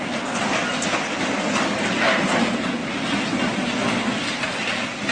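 Torrent of floodwater rushing, with frequent cracks and knocks as a house breaks apart in the current.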